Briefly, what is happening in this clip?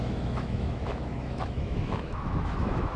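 Strong wind buffeting the camera microphone, a steady low rumble.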